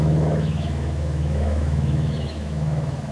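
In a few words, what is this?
hum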